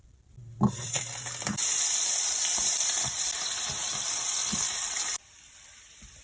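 Slices of bread frying in hot oil in a stainless steel skillet, sizzling. The sizzle starts about half a second in, gets louder a second later, and drops off suddenly near the end.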